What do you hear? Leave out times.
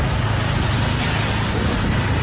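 Motorbike and car traffic on a narrow city street.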